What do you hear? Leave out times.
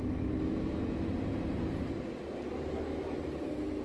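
A bus engine running while the bus is under way, heard from inside the passenger saloon.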